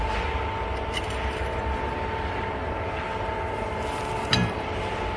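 A steady background hum, with a few faint clinks of metal kerosene-burner parts being fitted together by hand, one about a second in and another about four and a half seconds in.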